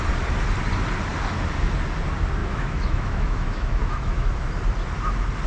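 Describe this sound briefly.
Steady low rumble of outdoor background noise, with a few faint, short high chirps.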